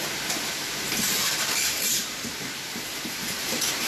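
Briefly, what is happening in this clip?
Irregular scraping, rustling and knocking as live spiny lobsters are grabbed and lifted out of a styrofoam box by a gloved hand, with the shells and gloves rubbing and bumping against the polystyrene.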